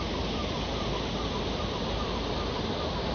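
Steady rushing of floodwater flowing across a road and fields, an even hiss-like noise. A faint short falling whistle repeats about three times a second through it.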